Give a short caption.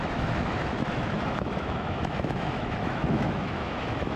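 Continuous rumbling din of many fireworks and firecrackers going off all over the city at once, blending into one steady roar with a few sharper bangs standing out.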